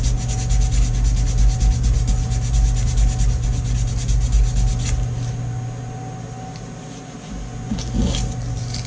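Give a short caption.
Hand sanding an epoxy-filled chip in a revolver grip panel with fine 220-grit sandpaper.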